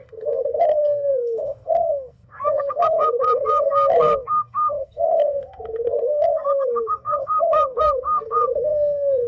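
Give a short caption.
Recorded cooing of spotted doves, zebra doves and Barbary (ringneck) doves layered over one another.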